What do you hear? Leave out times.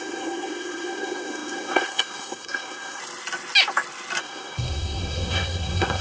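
Butter and pancake batter sizzling in a frying pan, a steady hiss. A few sharp taps of a spoon or spatula against the pan cut through it.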